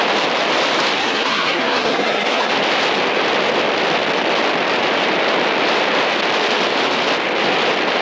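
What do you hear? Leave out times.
Steady rushing wind noise on the microphone, with water rushing past, from a boat moving at speed alongside a racing eight.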